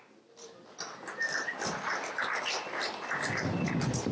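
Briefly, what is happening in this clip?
Knocks, scuffs and footsteps of a set change on a darkened stage, building to a busy clatter.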